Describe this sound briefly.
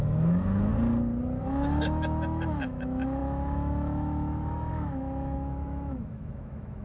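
Supercharged LT4 V8 of a C7 Corvette Z06, heard from inside the cabin as the car accelerates through the gears.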